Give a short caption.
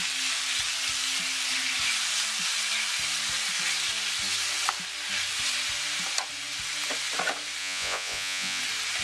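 Strips of raw beef sizzling as they fry in a hot non-stick frying pan.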